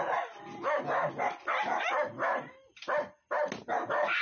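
A dog barking in quick runs of short barks, about three or four a second, with a brief pause partway through. A cleaver knocks a few times on a cutting board underneath.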